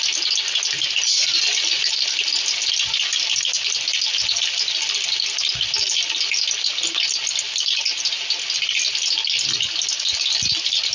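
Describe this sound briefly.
Chicken pieces deep-frying in hot oil: a steady, dense sizzle of fine crackles.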